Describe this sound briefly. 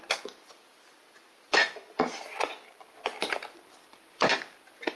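Pokémon trading cards and metal collector tins being handled on a desk: about a dozen irregular clicks, taps and knocks as cards are sorted and put away in a tin.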